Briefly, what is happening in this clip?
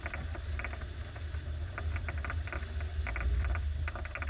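Suzuki SJ413's 1.3-litre four-cylinder engine running at low revs as the 4x4 crawls over rough trail, with frequent knocks and rattles from the body and suspension.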